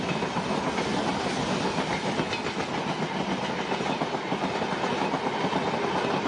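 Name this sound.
train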